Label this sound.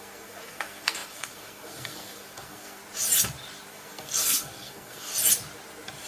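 knife sharpener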